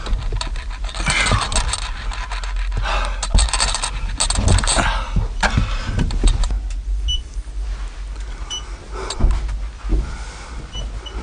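Footsteps crunching and loose rock rubble clattering underfoot, with two sharp knocks of stone in the first five seconds, then quieter shuffling steps.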